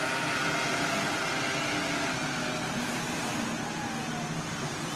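Steady mechanical hum: several held tones over a background hiss, with a faint falling glide about four seconds in.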